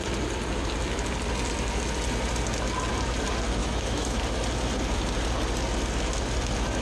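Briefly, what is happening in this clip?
Steady sizzling and bubbling of a cream sauce simmering in a cast-iron skillet while it is stirred with a wooden spoon, with faint crackles throughout.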